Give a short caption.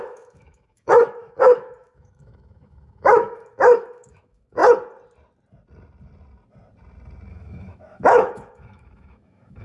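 A large dog barking in short groups of sharp, loud barks.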